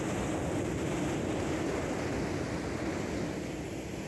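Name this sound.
ocean waves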